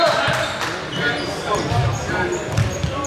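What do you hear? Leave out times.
Basketballs bouncing on a hardwood court amid players and spectators talking and shouting in a large gym hall.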